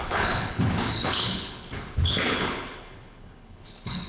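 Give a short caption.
Squash rally.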